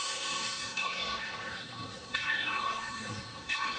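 Steam locomotive 3025 pulling away, its steam hissing loudly through the first second. After that its bell rings, struck three times about a second and a third apart, over continuing steam hiss.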